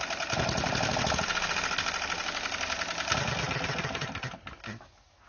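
Enjomor 6cc hit-and-miss model petrol engine running with a rapid, even mechanical beat, then dying away and stopping about four and a half seconds in after its ignition is switched off.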